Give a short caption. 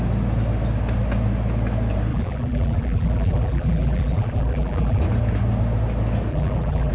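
Small passenger tour train running steadily, its engine giving a constant low drone with light rattles from the cars, heard from a passenger seat.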